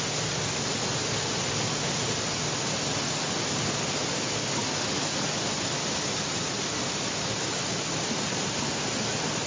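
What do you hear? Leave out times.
Steady din of coffee-sorting machinery running: a low motor hum under a loud, even hiss.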